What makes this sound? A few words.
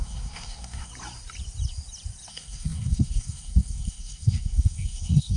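wind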